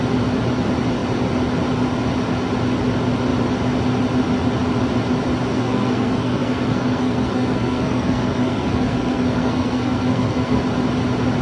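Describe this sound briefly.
Steady electrical hum and fan-like whir from the control cabinet of a CAMaster Cobra ATC CNC router, housing its servo drives, with a constant low hum tone that never changes.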